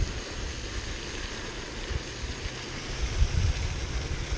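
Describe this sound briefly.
Steady splashing of a pond fountain.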